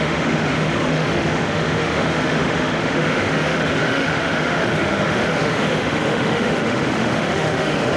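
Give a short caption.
Steady rumble of semi-truck diesel engines idling.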